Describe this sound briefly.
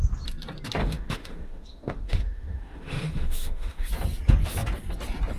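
Solar panel being manoeuvred into place on a steep metal roof.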